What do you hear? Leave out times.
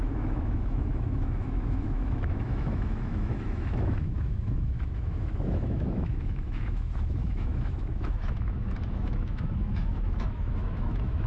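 Mountain bike riding over a dirt trail: steady wind noise on the microphone over the rolling of knobby tyres, with frequent clicks and rattles from bumps.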